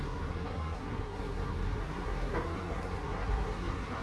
Dekerta, Kraków, Poland - (755 UNI) Construction site closing in
Construction mentioned in (704 UNI) as distant, is now closing in. A huge machine that seems to act like a tremendous hammer is banging closer and closer to my window and it can't be much closer (I suppose).
Recorded with UNI mics of Tascam DR100 MK3.